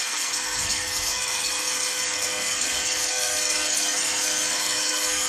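Arena crowd cheering after a home goal in an ice hockey game: a steady loud roar with a few held tones underneath.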